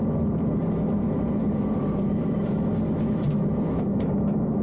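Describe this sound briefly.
Kubota tractor's diesel engine running steadily under load while driving a brush hog rotary cutter through thick brush, with scattered sharp cracks on top.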